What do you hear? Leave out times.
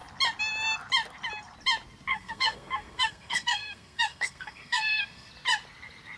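Eurasian coots calling.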